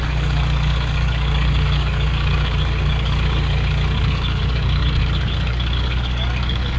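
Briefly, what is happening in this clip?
A heavy engine idling steadily.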